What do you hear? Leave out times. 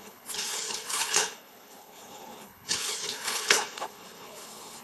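Twin-head cotton wick-making machine running through its cycle.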